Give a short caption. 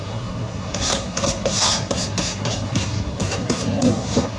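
Plastic rice paddle scraping and stirring cooked rice in a rice cooker's inner pot, with sharp clicks where the paddle knocks the pot.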